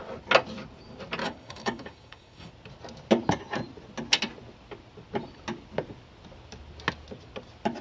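Irregular clicks, taps and snaps of a screwdriver and plastic wiring-harness clips being pried and worked loose in a truck's engine bay, a little louder about three and four seconds in.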